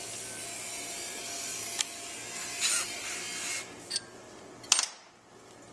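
Cordless drill running steadily with a cutting tool turning forward in a transmission servo bore, the metal rubbing and whirring, with a few sharp metallic clicks. A loud clack near the end, after which the drill stops.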